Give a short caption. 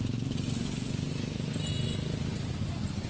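Street traffic.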